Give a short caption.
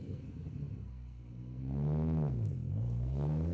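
2011 Ford Mustang 3.7 L V6 through a MagnaFlow stainless-steel aftermarket exhaust.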